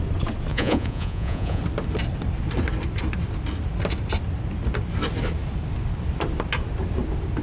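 Irregular light clicks, knocks and rubbing from hands fitting a rubber plug onto the plastic power steering reservoir hose fitting and handling parts in the engine bay, with a quick run of louder clicks near the end. A steady low rumble and a faint steady hiss lie underneath.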